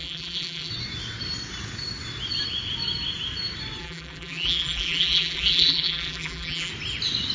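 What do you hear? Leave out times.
Several songbirds singing, with frequent chirps and rapid trills overlapping, over a faint steady background hiss.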